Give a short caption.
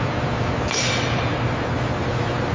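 Metal clanks over a steady machinery hum.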